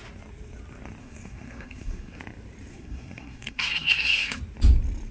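Orange tabby kitten purring steadily while being petted, with a short high-pitched meow about three and a half seconds in. A low thump follows just after and is the loudest sound.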